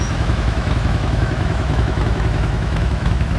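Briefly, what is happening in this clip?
Pagani Huayra's twin-turbo V12 running at low revs in slow street traffic.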